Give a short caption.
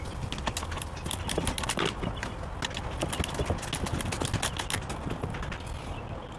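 Irregular clicking and knocking of hand tools and plastic parts as the small bolts holding a jet ski's gauge cluster are undone.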